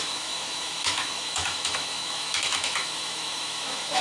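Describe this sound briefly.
Typing on a computer keyboard.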